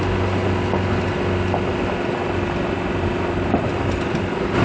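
A vehicle engine running with a steady low hum, getting somewhat louder near the end.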